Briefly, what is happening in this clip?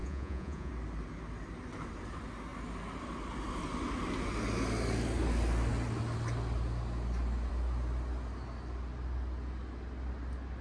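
City street traffic: car engines and tyres running steadily.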